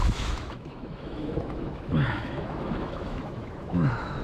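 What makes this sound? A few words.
waves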